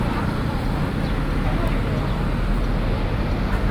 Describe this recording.
Traditional Market, Very hot weather, Traffic Sound